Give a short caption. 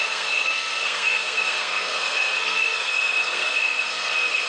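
Handheld Skil belt sander running steadily with a high motor whine as it sands with the grain across the painted face of a carved wooden sign, taking off the paint.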